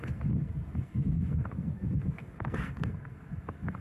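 Wind buffeting the microphone as an uneven low rumble, with a few light clicks and knocks from handling.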